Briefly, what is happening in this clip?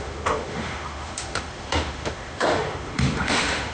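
Irregular metallic clinks and knocks of hand tools and bolts being handled.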